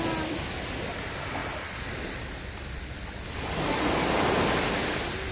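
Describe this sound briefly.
Sea surf washing onto the beach.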